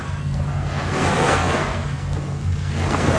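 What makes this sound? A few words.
waves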